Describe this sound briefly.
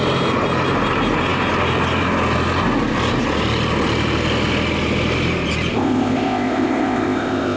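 JCB 3DX backhoe loader's diesel engine running steadily under load while the backhoe digs.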